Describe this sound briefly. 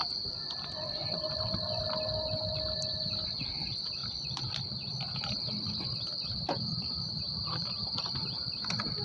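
Insects droning steadily in a single high-pitched tone, with scattered light clicks and crunches of footsteps on track ballast.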